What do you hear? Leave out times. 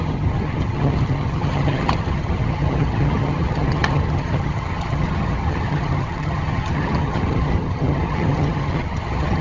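Wind rushing and buffeting over a helmet-mounted camera's microphone as a road cyclist rides at race speed in a group, a steady low rumble with a few brief patches of higher hiss.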